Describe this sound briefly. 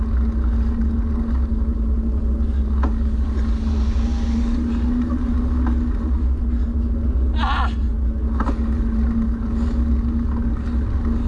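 Steady motor hum with a heavy low rumble, from the motor moving the camera alongside the runner.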